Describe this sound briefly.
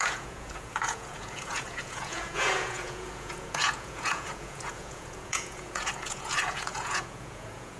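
Spoon scraping and knocking against a bowl while stirring a thick yogurt-and-spice marinade.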